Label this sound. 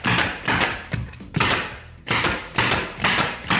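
air stapler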